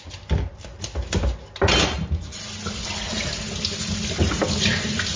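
A few light clicks and knocks, then a kitchen tap is turned on about one and a half seconds in and water runs steadily into the sink.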